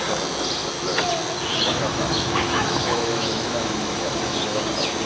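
Small birds chirping in short, high calls every half second or so over a steady outdoor background noise.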